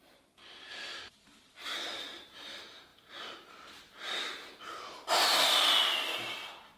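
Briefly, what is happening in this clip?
A man breathing hard while straining to hold flexed bodybuilding poses: a run of short breaths.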